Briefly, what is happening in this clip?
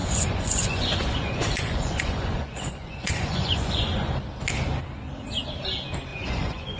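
Outdoor ambience: birds chirping here and there over a steady low background rumble.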